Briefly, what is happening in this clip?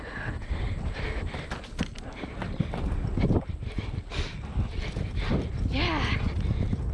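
Horse cantering on turf, its hoofbeats heard from the saddle under a steady rumble of wind on the helmet camera's microphone.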